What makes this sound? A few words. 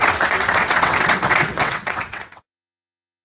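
audience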